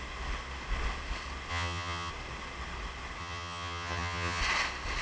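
Rushing, churning water of the Rhine below the Rhine Falls, with a low rumble of wind on the microphone. A short, louder hiss comes about four and a half seconds in.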